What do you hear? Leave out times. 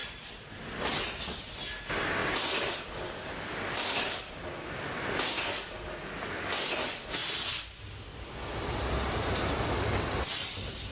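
Bottene Push 180 XL board cross-cut saw at work.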